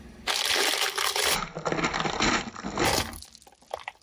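Brittle objects crushed under a car tyre: about half a second in, a dense run of crunching and cracking begins and lasts about three seconds, with the sharpest snaps in the middle and near the end, then thins to a few scattered cracks.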